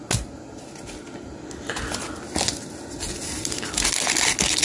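Paper wrapper of a sealed trading-card pack crinkling and rustling in the hands. It starts with a single click, then the crackling builds from about halfway through as the pack is handled and worked open.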